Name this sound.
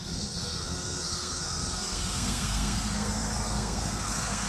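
vehicle engine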